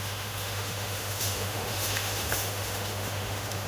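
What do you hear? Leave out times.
Batter-coated chicken pakoras frying in hot oil in a large iron kadai: a steady sizzling hiss with scattered crackles.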